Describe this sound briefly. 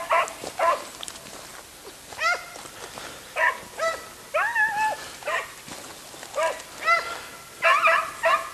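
Pack of Basset Fauve de Bretagne scent hounds giving tongue, baying in repeated bursts of high calls with several voices at once, as they work the scent trail of a rabbit.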